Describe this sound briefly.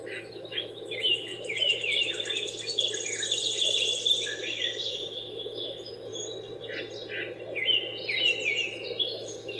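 Many birds chirping and singing together, with quick overlapping chirps and trills, over a steady low hum.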